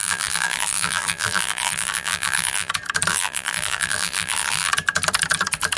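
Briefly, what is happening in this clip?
Typing on a full-size mechanical keyboard with clicky Otemu Blue switches and round typewriter-style ABS keycaps: a fast, dense run of sharp key clicks.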